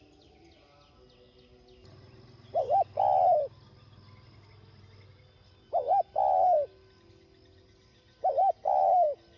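Spotted dove calling three times, evenly spaced, each call two short coos followed by a longer, drawn-out coo that drops off at the end.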